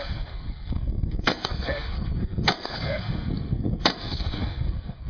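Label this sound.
rifle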